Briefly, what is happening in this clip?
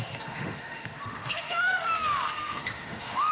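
Netball match sound from an indoor court: shoes squeaking on the court and the ball bouncing, with shouts.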